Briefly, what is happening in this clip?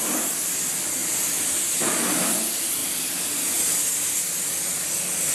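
Compressed-air paint spray gun hissing steadily as it sprays base coat onto a car bonnet.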